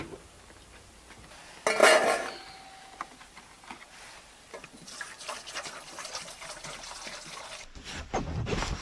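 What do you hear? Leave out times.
A few clicks and knocks.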